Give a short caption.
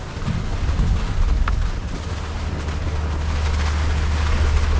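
Wind rushing over the microphone and skis scraping and hissing over packed snow during a run down a groomed slope, the noise surging and easing with the turns.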